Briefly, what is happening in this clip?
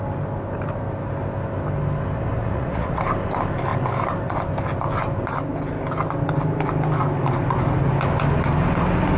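Metal spoon stirring wet catfish feed pellets in a plastic bowl.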